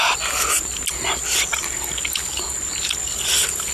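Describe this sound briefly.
A person eating up close: chewing and lip-smacking, with small clicks of wooden chopsticks against a clay bowl.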